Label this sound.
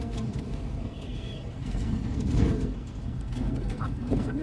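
rickshaw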